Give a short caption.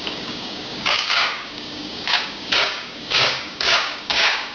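Notched steel trowel scraping tile adhesive across the back of a tile in repeated strokes.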